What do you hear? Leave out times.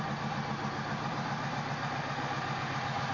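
2010 Yamaha Stratoliner Deluxe's 1854 cc air-cooled V-twin idling steadily through its aftermarket Freedom exhaust, with an even, rapid low-pitched pulse.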